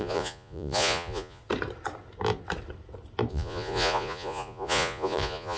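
Stacked clear plastic bead storage box being handled and moved: an irregular run of plastic clicks and knocks, with two louder scraping rustles about half a second in and about four and a half seconds in.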